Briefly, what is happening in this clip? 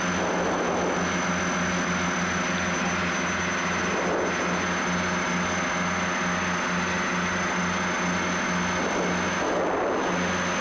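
Cabin noise of a Piper Seneca twin-engine piston airplane in flight: both engines and propellers running steadily, a loud even drone with a regular pulsing beat in its low end. A thin, high steady tone runs over it.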